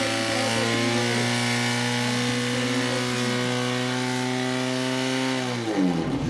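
Portable motor fire pump's engine running flat out at a steady high pitch while it drives water through the attack hoses, then its revs falling away about five and a half seconds in as it is throttled back.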